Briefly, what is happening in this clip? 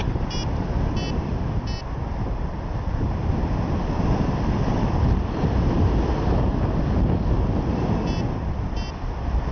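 Airflow buffeting an action camera's microphone on a paraglider in flight, a loud steady rush.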